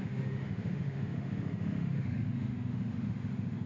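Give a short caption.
Honda Vario scooter's single-cylinder four-stroke engine running through a racing exhaust.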